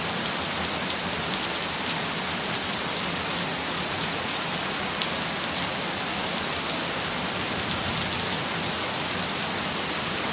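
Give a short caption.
Steady rain: an even, bright hiss of many falling drops pattering on a surface, with no let-up.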